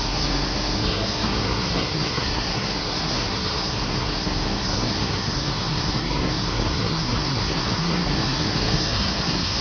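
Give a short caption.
Steady rush of fast-running floodwater pouring over a road culvert, heard from inside a car.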